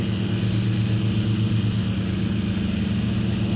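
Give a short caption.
Riding lawn mowers' engines running steadily while cutting grass.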